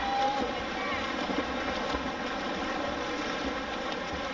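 Crowd noise at a water polo game: spectators talking and calling out over a steady wash of splashing from the pool.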